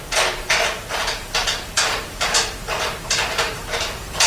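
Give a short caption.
Metal hardware being fastened by hand on a steel rack frame.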